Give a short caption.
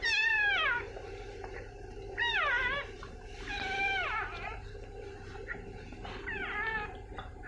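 Newborn puppy crying in about seven short, high squealing cries, several falling in pitch.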